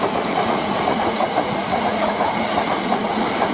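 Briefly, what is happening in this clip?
Container freight train's loaded flat wagons passing close by at speed: the wheels running on the rails make a loud, steady noise throughout.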